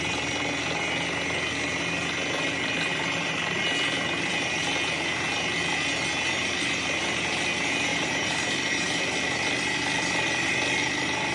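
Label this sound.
drilling rig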